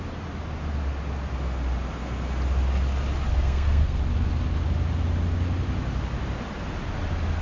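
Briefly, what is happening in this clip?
A Mercedes-Benz G-Class SUV driving past close by.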